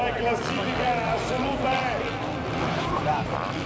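Enduro motorcycle engines revving on an indoor dirt track, heard under a public-address announcer's voice.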